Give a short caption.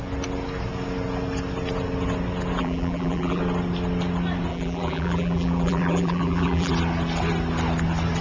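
A steady motor or engine hum at one unchanging pitch, slowly getting louder, with scattered light clicks.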